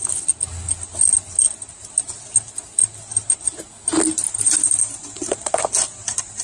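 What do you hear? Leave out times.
Small metal bell and plastic hanging toys on a budgie's play stand jingling and clicking as the bird climbs among them.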